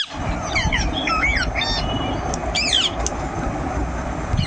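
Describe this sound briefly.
Rose-ringed parakeet calling in bursts: sharp falling squawks and fast runs of clipped chirping notes.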